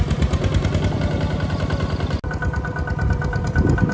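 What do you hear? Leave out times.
Two-wheel walking tractor's single-cylinder diesel engine chugging steadily as it pulls a plough through wet, muddy soil.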